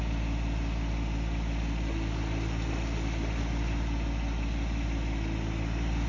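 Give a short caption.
Aquatic weed harvester's engine running steadily at an even speed while the harvester unloads cut tapegrass into a bin.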